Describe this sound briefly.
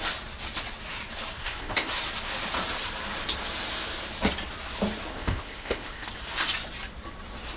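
Cardboard boxes and packaging being handled: scattered rustles, light knocks and scrapes.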